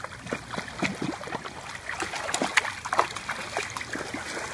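Miniature dachshund paddling and splashing through shallow lake water while towing a long stick in its mouth: a run of light, irregular splashes.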